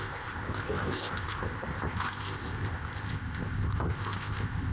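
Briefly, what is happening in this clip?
Kayak being paddled.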